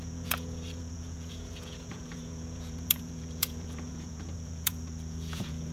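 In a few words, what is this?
ratchet wrench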